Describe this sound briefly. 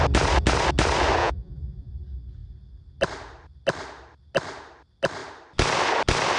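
Shotgun blasts, repeated over and over in an edited run: a rapid string of blasts.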